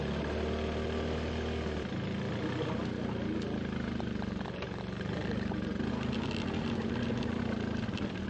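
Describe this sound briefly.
Off-road vehicle engine running on a mountain trail, its pitch rising and falling as the revs change, with scattered clicks and knocks over it.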